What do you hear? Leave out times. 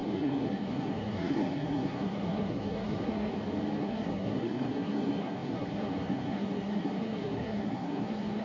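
2012 SMW traction elevator car travelling down its shaft, heard from inside the car: a steady hum from the drive.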